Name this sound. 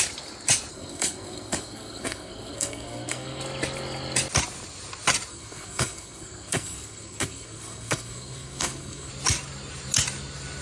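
chopping tool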